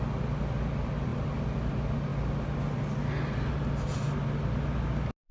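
Steady low mechanical hum with one constant low tone, which cuts off abruptly near the end.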